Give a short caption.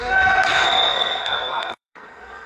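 Volleyball rallies in an echoing sports hall: the ball is struck again and again with sharp smacks, and players and spectators shout in bursts between points.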